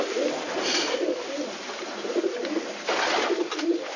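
Racing pigeons cooing in a loft, a low, wavering murmur that goes on throughout, with two short rustles about a second in and just after three seconds.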